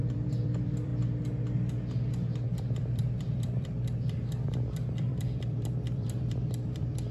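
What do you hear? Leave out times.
Hanabishi air fryer running while cooking: a steady hum like a fridge.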